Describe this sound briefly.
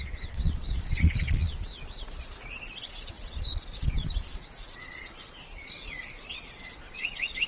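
Several wild birds chirping and singing, with fast trills of quick repeated notes now and then. Gusts of wind rumble on the microphone at times.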